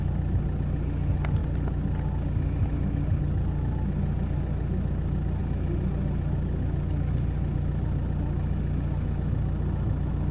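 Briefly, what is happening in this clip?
A steady low rumble, like an engine idling, unchanging throughout.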